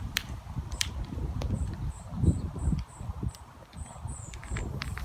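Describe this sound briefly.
A short hiss of gas escaping as the cap of a Diet Coke bottle is loosened.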